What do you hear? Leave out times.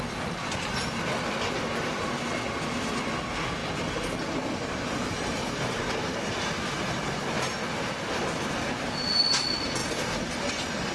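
Railway passenger coaches rolling past on a curved track, their wheels clattering steadily over the rails.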